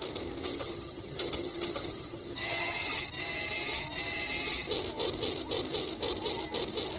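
Battery-powered toy train running on plastic track: a fast, even clicking of its motor gears and wheels. About a third of the way in it gets louder and some steady higher tones join.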